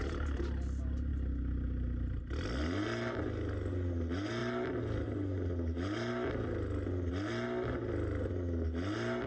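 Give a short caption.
Audi A4 B9 with an Armytrix aftermarket exhaust: the engine idles.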